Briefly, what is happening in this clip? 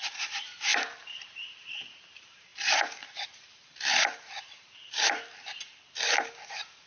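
Kitchen knife cutting through a yellow onion and striking a wooden chopping board.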